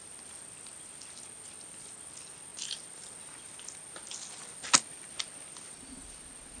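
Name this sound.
wet clay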